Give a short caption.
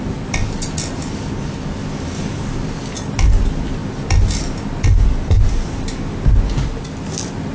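A hand iron being pressed across and handled on a wool pressing mat: scattered light clicks.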